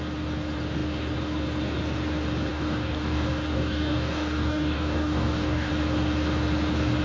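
Steady room tone: a constant electrical-sounding hum under an even hiss, with no other events.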